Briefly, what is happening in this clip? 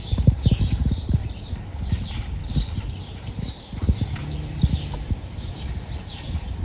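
A loaded metal shopping cart pushed over concrete and asphalt, its wheels and wire frame rattling and clattering unevenly.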